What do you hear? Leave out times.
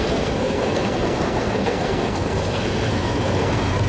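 Union Pacific coal train's hopper cars rolling steadily past on the rails, with the wheels' rumble and rattle.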